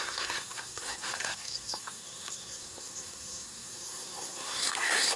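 A crisp, wet crunch as a bite is taken from a raw jicama (bengkuang) chunk, about four and a half seconds in, after a few soft clicks. Insects chirp steadily and faintly in the background.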